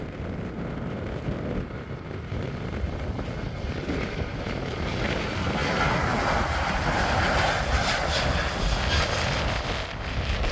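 Jet engines of a Boeing 737 airliner at takeoff thrust, running as a steady roar through the takeoff roll and lift-off. The sound grows louder over the first half as the aircraft approaches.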